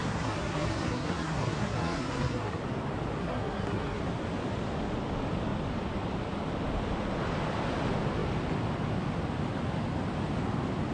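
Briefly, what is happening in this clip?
Petrohué River rapids rushing: a loud, steady noise of white water.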